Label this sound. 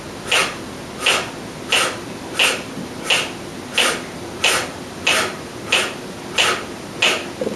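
finger snapping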